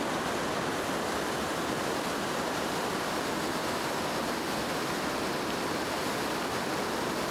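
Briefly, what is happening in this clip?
Whitewater rapids rushing over rocks: a steady, loud, unbroken roar of water.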